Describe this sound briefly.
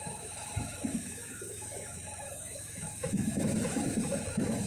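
Motorcycle rolling downhill: a steady mechanical rattle over a constant hiss.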